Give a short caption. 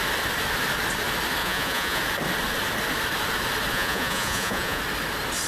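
Romanian CFR express passenger train running along the track, heard from a carriage window: a steady rush of wheel and wind noise with irregular sharp clicks of the wheels over rail joints.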